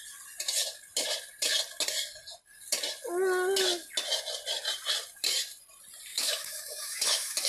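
Metal spoon knocking and scraping against a metal cooking pan as food is stirred, in irregular clinks about twice a second.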